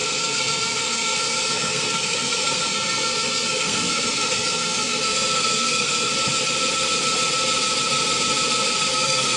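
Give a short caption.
Vessel 220USB P1 electric screwdriver with a 1/8-inch drill bit running steadily while drilling through a thin metal handy box cover, a continuous motor whine.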